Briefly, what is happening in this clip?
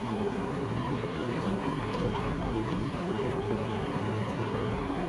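Steady low background hum, with faint ticks of a graphite pencil making small strokes on paper.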